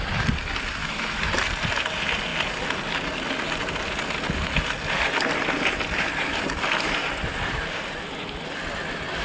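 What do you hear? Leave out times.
Bicycle tyres rolling over a dirt and gravel trail.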